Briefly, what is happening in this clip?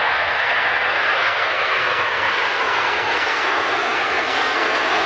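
Large jet airliner flying past.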